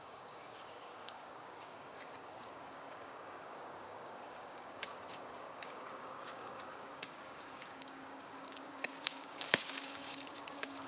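A hand hoe chopping into dry soil: a few scattered knocks, the loudest about nine and a half seconds in, over a steady outdoor hiss. A faint low hum joins about seven and a half seconds in.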